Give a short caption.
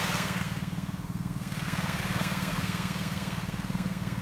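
Sea waves breaking and washing up a sandy beach.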